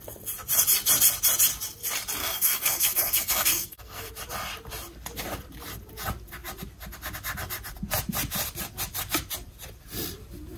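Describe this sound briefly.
Cloth rubbing against the metal of a Citroën BX engine block, wiping it clean.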